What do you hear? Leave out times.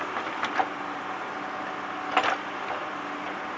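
Tractor engine running steadily while digging.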